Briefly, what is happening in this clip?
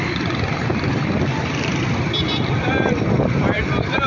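Busy street traffic: many motorcycle and car engines running steadily.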